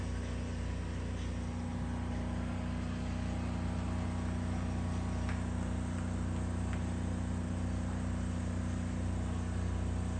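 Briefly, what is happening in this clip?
Town street ambience: a steady low engine hum from traffic, with a few faint short high chirps now and then.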